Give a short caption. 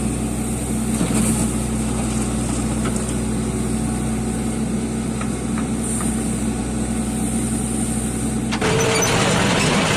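Diesel engine of a JCB 3DX backhoe loader running steadily while it digs and dumps soil into a tractor trolley.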